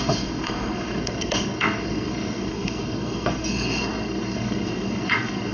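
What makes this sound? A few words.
audiometer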